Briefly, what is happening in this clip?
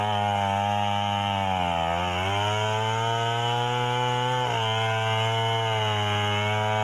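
Petrol chainsaw cutting into the trunk of a standing medang tree, running at high revs the whole time.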